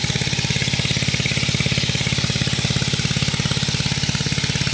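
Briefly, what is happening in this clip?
Small engine, most likely the pond's dewatering pump, running steadily at an even idle with a fast, regular chugging beat.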